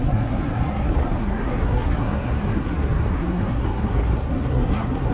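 Steady low rumbling background noise, with no distinct event standing out.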